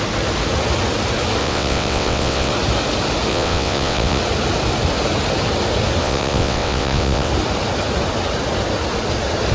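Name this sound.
flowing water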